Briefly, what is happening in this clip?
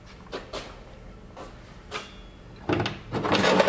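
Plastic track drive cog being worked onto the splined shaft of a snowblower's track drive by hand: a few light clicks.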